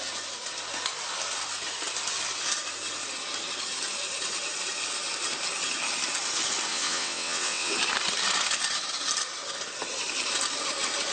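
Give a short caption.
Battery-powered Plarail toy train running on plastic track: a steady whirring clatter from its small motor and wheels.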